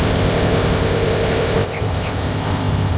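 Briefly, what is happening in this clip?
A steady low rumble with a steady hum over it, mechanical in kind.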